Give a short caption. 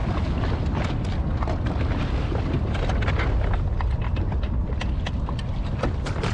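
Wind buffeting an exposed camera microphone on a boat deck: a loud, steady low rumble with crackling pops.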